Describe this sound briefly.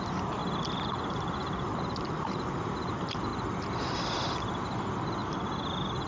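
Steady night-time outdoor background hum.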